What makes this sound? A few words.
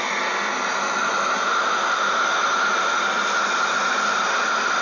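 steam engine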